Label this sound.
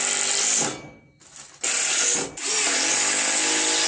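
drill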